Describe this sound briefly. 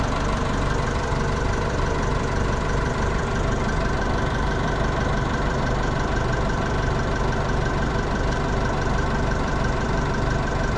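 Engine of a 1978 Cat V60C forklift running steadily.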